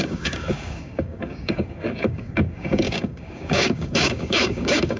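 Small hand ratchet with a T30 Torx bit clicking as it loosens a bolt, a run of quick sharp clicks that come thicker in the second half.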